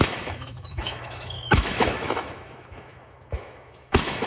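Three shotgun shots fired at clay targets, each a sharp crack with a short fading echo. Two come about a second and a half apart, and the third falls near the end.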